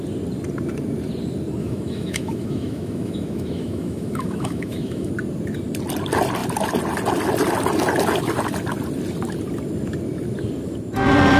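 Water trickling steadily, with louder sloshing and splashing about halfway through as a small toy car is swished through shallow water. Near the end a much louder film soundtrack cuts in suddenly.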